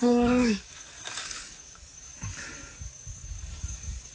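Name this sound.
ambience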